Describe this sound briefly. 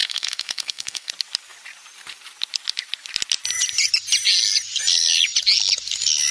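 Swiftlet lure call mixed from roosting swiftlet sounds: a dense chorus of high chirps and twitters.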